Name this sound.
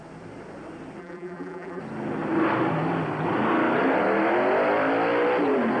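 race car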